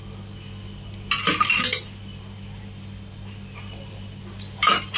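Metal kitchen utensils clinking over a low steady hum: a short flurry of clinks about one and a half seconds in, and two sharp clinks near the end, while oil is being added around a dosa on the pan.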